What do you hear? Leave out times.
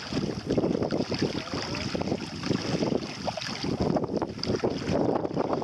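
Bare feet wading and splashing through shallow water, a continuous irregular sloshing, with wind buffeting the microphone.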